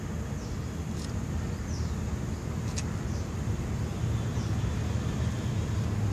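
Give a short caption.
Outdoor background.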